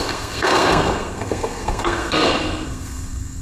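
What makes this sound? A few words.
hydraulic pump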